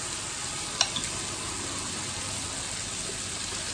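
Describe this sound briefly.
Beef rolls wrapped around enoki mushrooms sizzling steadily on a tabletop grill plate, with a few light clicks scattered through.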